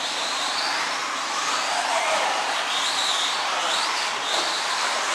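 Electric 4WD radio-control buggies' motors whining, the pitch rising and falling again and again as they accelerate and brake.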